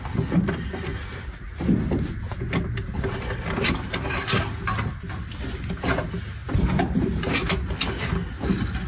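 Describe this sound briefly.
Scattered clinks, knocks and scrapes of a socket and hand tools being worked on the wheel-clamp bolts of a tractor's rear wheel hub.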